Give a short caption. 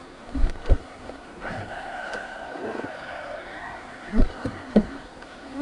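Honeybees buzzing around an open hive while a hive tool pries at the wooden frames, giving several sharp knocks.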